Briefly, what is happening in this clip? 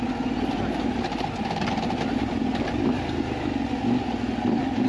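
KTM 890 Adventure R's parallel-twin engine running as the bike is ridden on a dirt trail, its pitch rising and falling with the throttle.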